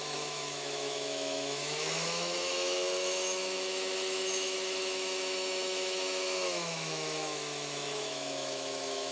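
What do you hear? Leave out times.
Hilda rotary tool running a small drill bit through a flexible shaft and mini drill chuck, cross-drilling a brass bar.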